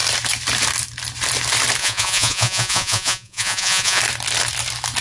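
Plastic packaging of a diamond painting kit, the strip of sealed drill bags and the canvas's plastic sleeve, crinkling continuously as it is handled, with a brief lull a little past halfway.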